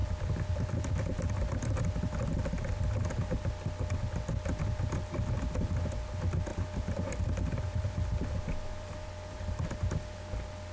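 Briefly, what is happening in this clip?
Typing on a computer keyboard: runs of quick keystrokes with short pauses, over a steady low hum.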